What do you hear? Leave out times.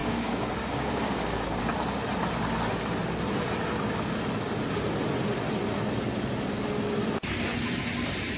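A vehicle engine running steadily under a constant noisy rush of road noise.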